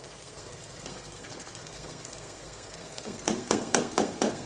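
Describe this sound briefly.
Potatoes in tomato masala sizzling steadily in an oiled frying pan.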